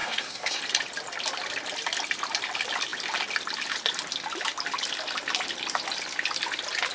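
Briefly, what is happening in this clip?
Garden pond water trickling and splashing steadily, a dense patter of small drops and splashes.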